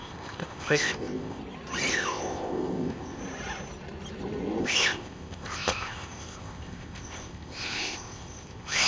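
Electric motor of an RC crawler revving in short bursts, its whine sliding up and down in pitch with each burst, about six times. There is a sharp click a little before the end.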